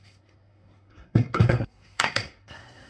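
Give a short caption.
Knife chopping nuts on a wooden cutting board.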